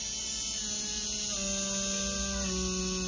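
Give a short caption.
G-Force 13.5-turn brushless RC motor free-running with no load, a steady high-pitched electric whine over a lower hum.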